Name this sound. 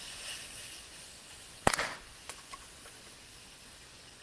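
air pistol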